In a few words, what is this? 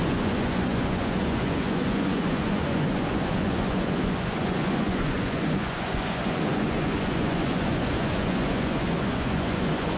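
waterfall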